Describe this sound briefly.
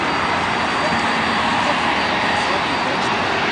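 Jet airliners on landing approach: a steady engine rush and whine whose pitch sweeps as each aircraft passes close overhead.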